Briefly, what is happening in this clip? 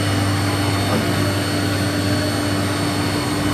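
Haas Mini Mill CNC vertical machining center running with a steady electric hum and whine.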